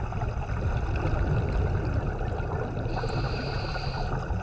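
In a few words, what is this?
exhaust bubbles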